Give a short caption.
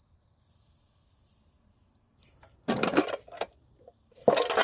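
Three loud bouts of rustling handling noise, the last starting with a sharp knock, from something being handled close by. Faint bird chirps come before them, and a short bird twitter and a falling whistle come after.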